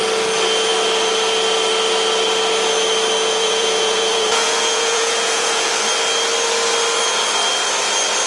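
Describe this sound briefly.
Dirt Devil ReAction D2 bagless upright vacuum cleaner running steadily on carpet, its motor note shifting slightly in pitch now and then as it works.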